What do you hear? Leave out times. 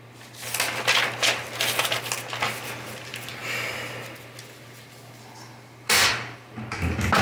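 Phone being handled close to its microphone: irregular clicks and rubbing.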